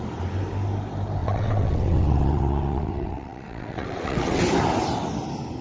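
Two cars passing close by on the road. The first brings a low engine hum that swells and peaks about two seconds in; the second is a rush of engine and tyre noise peaking about four and a half seconds in.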